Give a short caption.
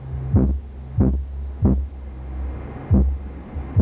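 Clarion 10-inch shallow-mount subwoofer in a maze-vented box playing a bass-heavy test track.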